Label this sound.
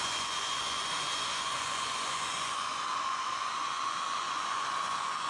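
hot-air blower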